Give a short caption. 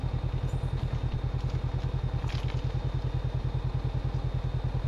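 A motorcycle engine idling steadily with an even, rapid low pulse while the bike stands parked.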